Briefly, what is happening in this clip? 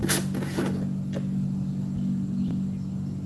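A few light clicks and knocks of plastic jars and lids being handled on a stone countertop.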